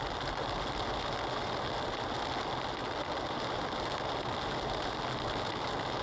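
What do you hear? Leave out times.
Steady in-cabin road noise of a Jaguar car driving at about 35 mph in heavy rain: tyres on the wet road and rain on the car, with the engine running underneath.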